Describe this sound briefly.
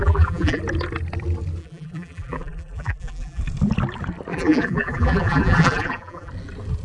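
Muffled underwater water noise heard through a submerged camera.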